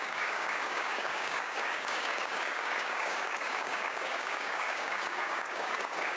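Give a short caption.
Audience applauding: a steady, sustained mass of hand claps.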